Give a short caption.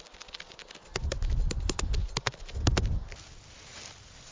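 Spade cutting into thick St. Augustine grass turf and levering up a clump of sod.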